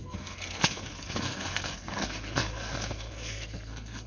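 Sheets of newspaper rustling and crackling as they are folded around a papaya, with one sharp crackle a little under a second in.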